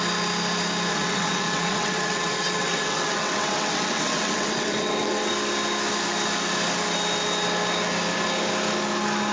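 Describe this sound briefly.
Oil-flooded rotary screw air compressor running.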